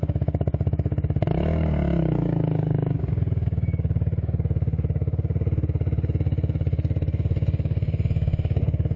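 Single-cylinder four-stroke ATV engine running close by with a steady, even thump. The throttle is blipped briefly about one and a half seconds in, with the pitch rising and then falling back.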